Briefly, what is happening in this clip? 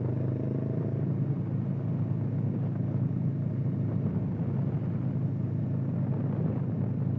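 Honda CBR500R's parallel-twin engine running on the move, its revs rising and falling several times, heard muffled through a microphone in the rider's pocket.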